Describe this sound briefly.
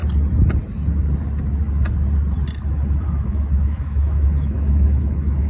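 A steady low rumble with wavering loudness.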